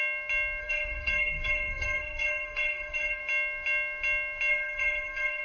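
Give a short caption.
Level-crossing warning bell ringing steadily in rapid, even strokes.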